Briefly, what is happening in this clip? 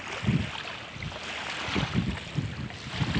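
Small sea waves washing onto the beach in a steady hiss, with wind buffeting the microphone in repeated low gusts.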